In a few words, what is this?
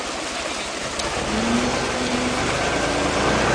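truck engine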